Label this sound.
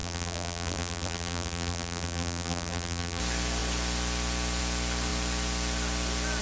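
hum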